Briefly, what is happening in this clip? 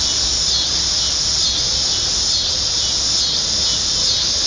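Insect chorus: a high, continuous buzz that pulses in a steady rhythm, over a soft background hiss.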